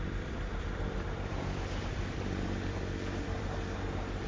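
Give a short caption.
Sailboat's engine running steadily under way, a constant low drone, with wind and sea noise around it.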